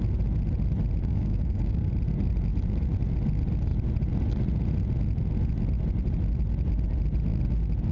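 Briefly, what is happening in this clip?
Jet airliner cabin noise on descent: a steady low rumble of the jet engines and rushing airflow, heard from a window seat beside the engine, unchanging in level.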